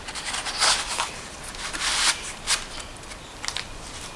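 Cardstock pages and flaps of a handmade scrapbook album rustling and scraping as they are handled and folded shut, in a handful of short rustles, the longest about two seconds in.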